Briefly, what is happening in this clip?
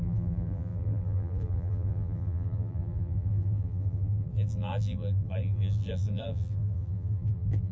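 Car engine heard from inside the cabin, its pitch falling as the car slows.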